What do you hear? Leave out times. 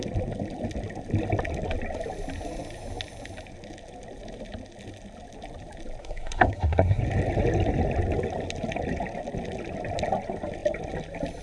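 Underwater recording of a scuba diver's breathing through a regulator.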